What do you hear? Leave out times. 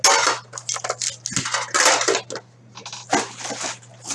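Cardboard and foil packaging being handled and opened by hand: a trading card box slid open and a foil-wrapped card pack worked loose, giving irregular rustling, scraping and crinkling. A low steady hum runs underneath.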